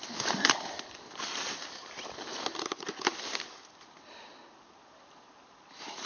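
Dry grass, twigs and brambles crackling and rustling as someone pushes through dense undergrowth on foot. The rustling dies down for a couple of seconds about four seconds in, then starts again near the end.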